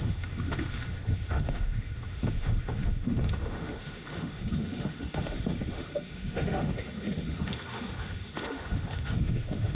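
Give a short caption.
Wind rumbling on the microphone.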